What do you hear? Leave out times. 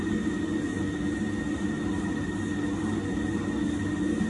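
Large food mixer running steadily: a low drone with a faint constant whine as it beats a big batch of shortbread dough until it comes together.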